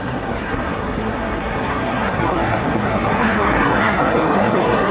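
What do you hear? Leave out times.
Airbus A330-300 jet engines (Pratt & Whitney PW4000 turbofans) running with a steady roar.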